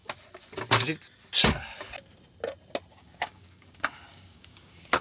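Sharp clicks and knocks, about eight in all, from a folding camp table's metal legs being unfolded and the table set down, then plastic snap-lock food container lids being unclipped and lifted. The loudest knocks come about a half to one and a half seconds in.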